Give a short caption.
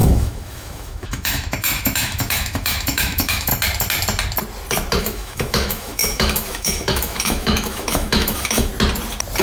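Hydraulic bottle jack being pumped by hand to lift a tractor's front end.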